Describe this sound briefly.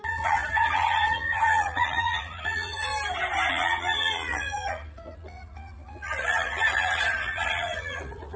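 Doc Robinson gamefowl roosters crowing, about six long crows one after another with short pauses between.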